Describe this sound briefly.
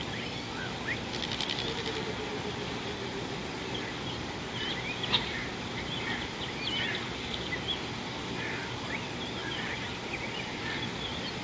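Outdoor bush ambience: many short bird chirps and calls scattered over a steady background hiss, with a couple of brief rustles.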